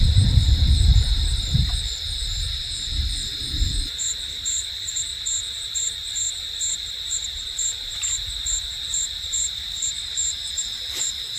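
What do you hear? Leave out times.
Insects calling.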